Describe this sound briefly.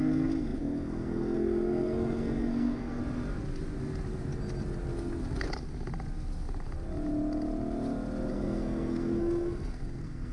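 Lexus LC500's 5.0-litre naturally aspirated V8, heard from inside the cabin under hard acceleration. The engine note rises in repeated pulls and drops back between them, over a steady low rumble of road noise.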